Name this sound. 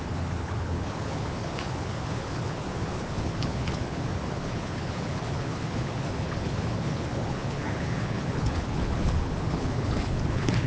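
outdoor ambience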